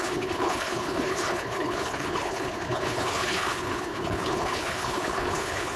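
Chicken and vegetable stir fry sizzling steadily in its thickened sauce in a hot wok while it is stirred with a silicone spatula.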